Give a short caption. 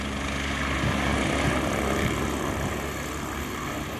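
Agusta A109E Power twin-turbine helicopter hovering and air-taxiing low: steady rotor beat over a high turbine whine.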